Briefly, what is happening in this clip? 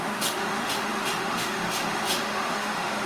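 Kitchen knife cutting through the shell of a raw giant tiger prawn on a plastic cutting board: a string of small crisp clicks.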